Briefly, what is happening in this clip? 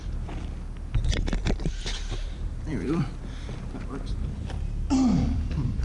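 Jobsite background on a drywall job: many sharp knocks and clatters over a steady low rumble, with a few short, indistinct voices.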